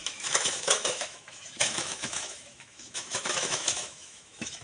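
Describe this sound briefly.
Irregular scrapes and clinks of hand tools working volcanic sand and gravel: an iron bar prying sand from a cliff face and hoes scraping sand into a metal wheelbarrow. Loose sand slides down in between.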